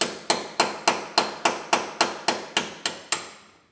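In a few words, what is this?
hammer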